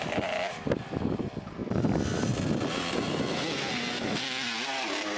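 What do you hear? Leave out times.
Honda CR250 single-cylinder two-stroke motocross engine revving hard under riding, its pitch repeatedly climbing and dropping with throttle and gear changes. The sound jumps abruptly a couple of times where one run gives way to another.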